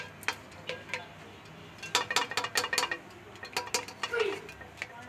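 Metal spoon tapping and scraping against a kadhai while stirring warm oil with whole cardamom pods, a quick run of clinks about one and a half seconds in.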